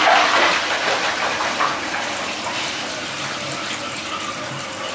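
Water running and swishing inside a Siemens iSensoric WM12N2K7GR front-loading washing machine's drum during a wash, a steady hiss that slowly fades, with a light knock just after the start.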